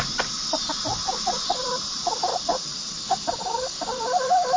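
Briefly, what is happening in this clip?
Backyard hens clucking softly in short runs, with two sharp knocks standing out as the loudest sounds. A steady high insect trilling runs underneath.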